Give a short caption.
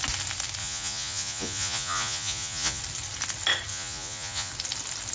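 Chopped ginger, garlic and green chilli sizzling and crackling in hot oil in a non-stick frying pan, with a spatula scraping the pan as they are stirred.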